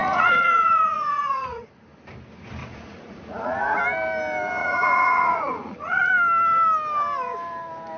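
Long, drawn-out cat yowls, three in a row, each about two seconds long and sliding down in pitch at its end, with a short pause after the first.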